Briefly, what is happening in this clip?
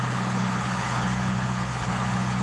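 Sport-fishing boat's inboard engine running steadily at trolling speed: a constant low drone.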